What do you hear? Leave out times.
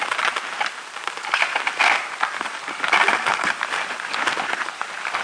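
Footsteps walking over the floor of a disused stone railway tunnel: an uneven string of scuffs and crunches.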